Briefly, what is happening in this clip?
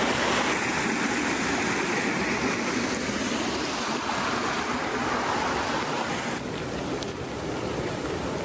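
Rushing water of a rocky mountain stream, a steady loud hiss that shifts abruptly in tone several times.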